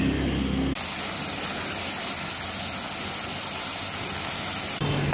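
Strips of dough deep-frying in hot oil in a wok, a steady even sizzle. It starts abruptly about half a second in and cuts off abruptly near the end.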